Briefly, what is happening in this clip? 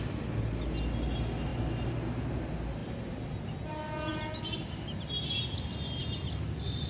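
Young chicks peeping in short high chirps under and around a brooding hen, over a steady low background rumble.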